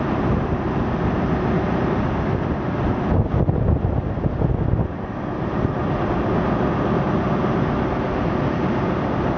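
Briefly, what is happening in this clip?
Diesel trains running at a station, a steady low engine rumble throughout.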